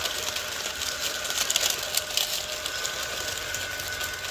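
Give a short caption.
Electric RC rock crawler's brushless motor and TGH 210 transmission whining steadily at crawling speed, with scattered crackles of dry leaves and grit under the tires.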